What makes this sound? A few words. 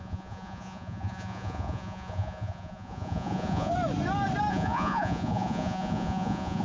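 motorcycle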